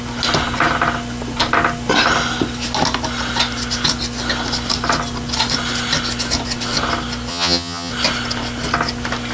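Handling noise from a Dremel rotary tool being seated and clamped in a hobby drill press holder: scattered small clicks, taps and rubbing of plastic and metal, over a steady low hum.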